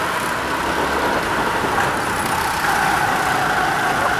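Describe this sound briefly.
Onboard sound of a go-kart's small Honda engine running at speed, a steady drone that drops and climbs in pitch a couple of times through the corners.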